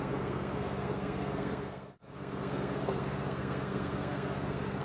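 Steady low motor hum, which drops out for a moment about two seconds in.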